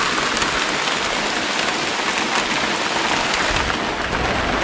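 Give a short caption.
Heavy rain pouring down steadily in a sudden downpour.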